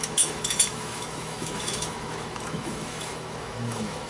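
Trousers being pulled up: clothing rustling with a few light clinks, most of them packed into the first second.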